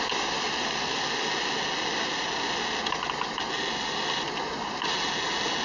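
Sharp clicks from the handheld Sony a55 camera and its lens as it refocuses. There is one click, then a quick run of four about two and a half seconds in, then one more near the end, over a steady faint hiss.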